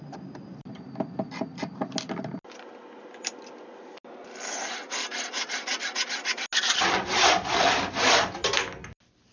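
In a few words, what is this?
hand saw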